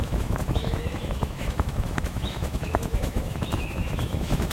Friend fanning himself with his shirt: Flapping, fanning, wind, clothes flapping and male sigh. Recorded with a zoom H6 recorder/ microphone on stereo. Recorded in South Africa Centurion Southdowns estate. This was recorded for my college sound assignment. Many of my sounds involve nature.